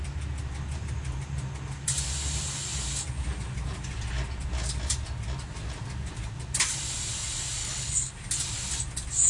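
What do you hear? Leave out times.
Volvo diesel engine of a rebuilt Y1 railcar running steadily, heard from the driver's cab while under way. A few brief pitched tones and several bursts of hiss.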